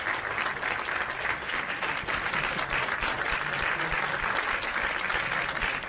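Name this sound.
applause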